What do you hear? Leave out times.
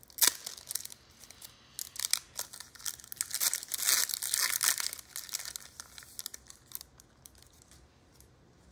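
Foil Pokémon booster pack wrapper crinkling and tearing open in the hands.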